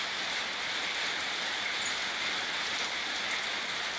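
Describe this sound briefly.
Steady rain falling on forest foliage, an even hiss with no breaks.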